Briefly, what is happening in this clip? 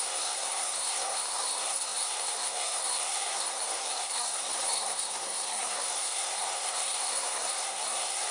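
A small motor scooter's engine buzzing steadily while riding at low speed.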